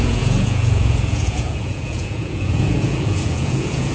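A steady low rumble of a running motor vehicle engine, swelling and easing slightly.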